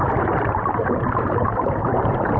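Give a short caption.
Underwater sound of scuba breathing.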